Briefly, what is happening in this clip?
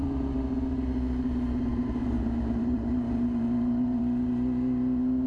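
Yamaha R6 inline-four engine through an SC Project aftermarket exhaust, riding.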